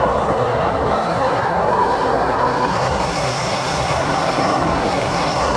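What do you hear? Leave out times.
Boeing 737-800's twin CFM56 turbofan engines spooling up to takeoff thrust on the takeoff roll: a loud steady roar with a high whine that climbs slowly in pitch.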